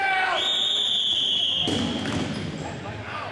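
A short shout, then a long, steady whistle blast starting a dodgeball round. Players' feet pound and scuff on the hardwood gym floor and balls thud as they rush the centre line.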